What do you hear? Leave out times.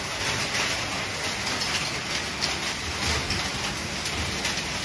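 Refrigerator shredding and sorting line running: a steady mechanical din with a dense rattle of shredded plastic and metal fragments clattering through the feeder and along the conveyor.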